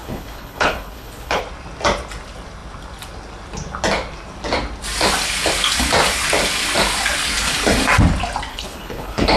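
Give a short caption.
Light clinks and knocks of hands and a metal bowl being worked in a kitchen sink while boiled cocoyam is peeled.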